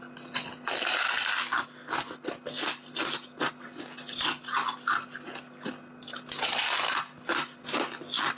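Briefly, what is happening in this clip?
A person biting and chewing a block of hard clear ice: dense crackling and crunching.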